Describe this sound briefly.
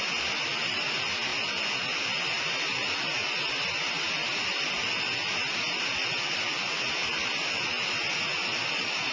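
Steady cockpit noise of a Sonerai I light aircraft in cruise flight: the propeller engine and the rushing airstream blend into one loud, even hiss that does not change.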